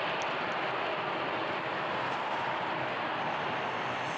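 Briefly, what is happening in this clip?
Twin-engine jet airliner landing and rolling out along the runway.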